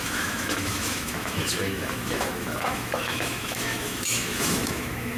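A few scattered sharp clicks and taps, the loudest about four seconds in, over a low background murmur with faint voices.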